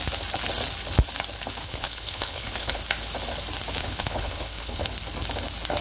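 Chopped onion with curry leaves and a dried red chilli sizzling in hot oil, stirred with a wooden spatula. A steady hiss with scattered ticks, and one sharp knock about a second in.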